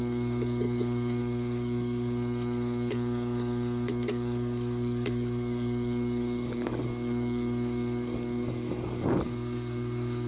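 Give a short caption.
Failing hard drive with a physically damaged disk assembly.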